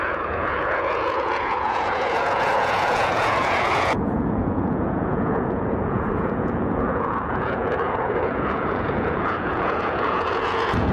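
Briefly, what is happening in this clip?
F-15 Eagle fighters taking off in afterburner, their jet engines giving a continuous heavy roar that changes abruptly several times where takeoffs are cut together. The roar grows louder and brighter to its peak as one jet passes close.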